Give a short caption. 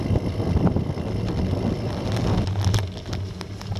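Wind buffeting the microphone during a mountain bike ride.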